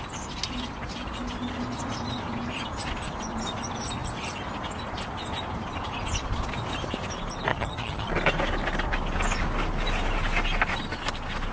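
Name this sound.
bird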